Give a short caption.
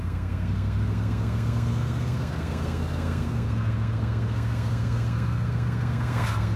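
A 1990 Chevy pickup's naturally aspirated 6.2 L Detroit diesel V8, heard from inside the cab, accelerating under load.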